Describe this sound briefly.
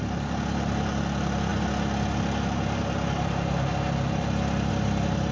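Vehicle engine running with road noise, heard from inside a moving vehicle.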